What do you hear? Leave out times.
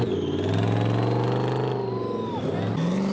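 Off-road vehicle engine revving up and down over and over, its pitch rising and falling in repeated swells.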